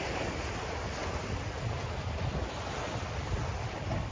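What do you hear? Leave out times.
Small sea waves washing and breaking over rocks.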